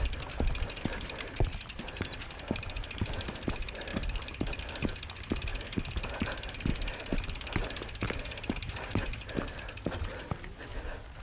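Mountain bike rear freehub ratcheting rapidly as the rider coasts, with irregular clicks and knocks from the bike jolting over rough ground.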